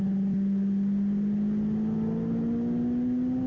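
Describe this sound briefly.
Motorcycle engine running at a steady throttle.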